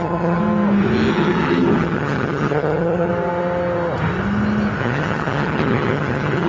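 Cattle bawling in a branding pen: one long moo after another, about a second each, overlapping at higher and lower pitches.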